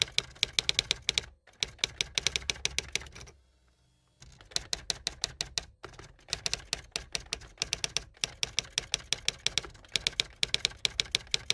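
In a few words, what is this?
typewriter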